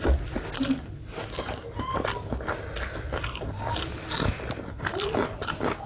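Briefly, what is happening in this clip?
Close-miked mouth sounds of a person eating instant noodles and biting raw green chillies: steady chewing broken by many irregular crunches and clicks.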